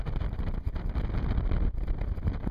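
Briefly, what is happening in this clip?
Wind buffeting the microphone aboard a racing sailboat under sail, a loud, steady rumble heaviest in the low end, mixed with the rush of water along the hull.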